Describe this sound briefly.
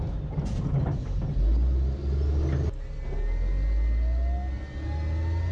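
An M142 HIMARS truck's diesel engine running, heard from on the launcher.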